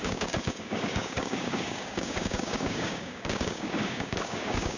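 Rifle fire from several assault rifles: many sharp shots in rapid, overlapping succession, dipping briefly a little past the middle.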